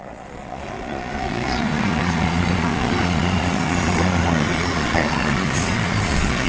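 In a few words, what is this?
train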